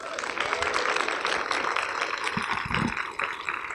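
Audience applauding, many hands clapping together steadily, then dying down near the end.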